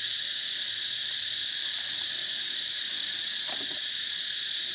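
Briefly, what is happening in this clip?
Steady high-pitched drone of a forest insect chorus.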